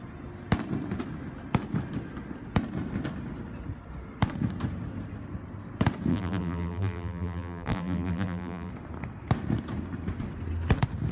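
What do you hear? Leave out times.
Aerial firework shells bursting overhead.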